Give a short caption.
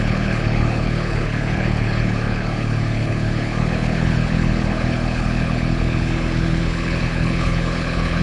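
Polaris RZR 900 side-by-side's parallel-twin engine running steadily under way on a dirt trail.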